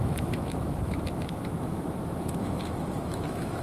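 A cat crunching dry kibble, with quick irregular crisp crunches, over a steady low background rumble.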